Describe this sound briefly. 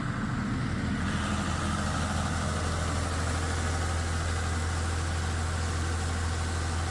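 Iveco turbocharged diesel engine of a 143 kVA generator set running at a steady speed.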